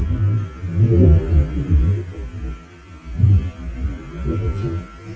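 Low, uneven rumble that swells and fades every second or so, with a faint thin tone at times.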